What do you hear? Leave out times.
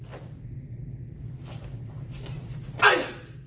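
A karate practitioner's short, sharp breaths with the strikes of a kata.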